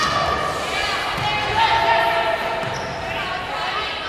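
Indoor volleyball rally: the ball struck sharply just after the start, with court sounds echoing in a large arena and crowd voices behind.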